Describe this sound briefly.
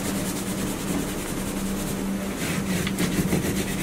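Green wax crayon scribbling back and forth on paper, a faint steady rubbing as the background is colored in.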